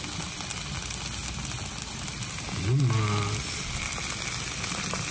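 Shrimp, potatoes and peppers sizzling steadily on the hot steel of a Blackstone 36-inch flat-top griddle. About three seconds in comes a short, low hum from a man's voice, the loudest moment.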